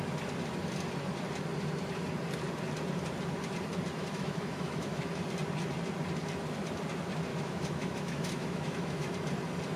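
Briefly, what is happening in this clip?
A train passes over the level crossing.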